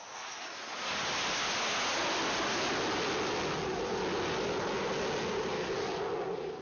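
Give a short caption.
F/A-18 strike fighters landing on an aircraft carrier's flight deck.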